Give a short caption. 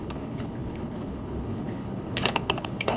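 Wooden spinning wheel clicking and tapping, in irregular clusters of quick sharp clicks with short pauses between.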